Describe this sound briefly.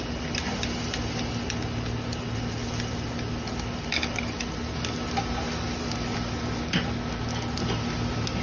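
Steady low hum of an outdoor central air-conditioner condenser running, with a few light clicks and taps scattered through it.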